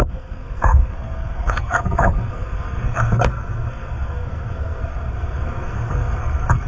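Steady low rumble of wind on the microphone, broken by a handful of sharp knocks, with a quick cluster of them about two seconds in.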